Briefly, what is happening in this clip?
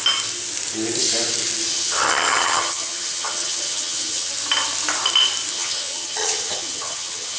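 Cooked sea snail shells clicking and clattering as they are handled, picked from a plastic basin and set down on a tray, with a few sharper knocks over a steady hiss.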